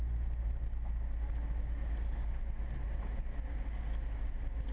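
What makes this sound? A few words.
truck engine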